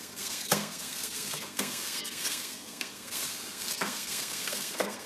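Plastic wrapping crinkling as it is pulled off an air purifier's power cord, with four sharp knocks, the loudest about half a second in.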